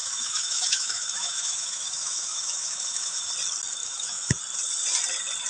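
Sauce sizzling and bubbling in a hot pan of stir-fried pork: a steady hiss with small crackles. A single sharp knock comes about three-quarters of the way through.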